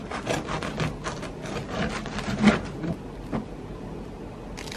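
Serrated bread knife sawing back and forth through the crisp crust of a round loaf, a run of rasping, crackling strokes that is loudest about two and a half seconds in and stops about a second later.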